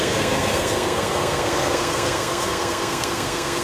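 Steady low background rumble with a faint hum, slowly fading.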